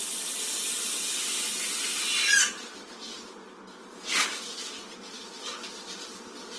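Water running from a bathroom faucet into a wash basin, shut off abruptly about two and a half seconds in. A brief knock follows a couple of seconds later, then a few faint handling sounds.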